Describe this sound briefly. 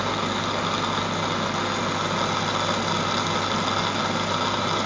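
A steady low machine hum with a constant hiss over it, unchanging throughout.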